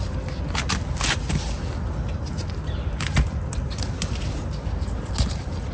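Green chillies being picked by a gloved hand: leaves and stems rustling, with a few short sharp snaps and clicks as the pods come off, the loudest about three and a half and five and a half seconds in, over a steady low rumble.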